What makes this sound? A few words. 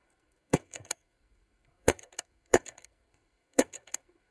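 paintball marker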